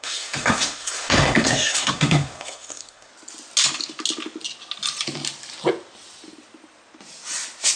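Dog harness and leash being fitted onto a small Shiba Inu: nylon straps rustling and metal clasps and buckles clicking and jangling in quick irregular bursts, busiest in the first couple of seconds. A brief low grumble comes through about a second in.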